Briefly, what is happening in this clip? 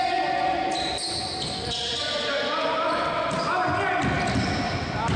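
Basketball bouncing on a hardwood gym floor during play, with voices calling out, echoing in a large hall.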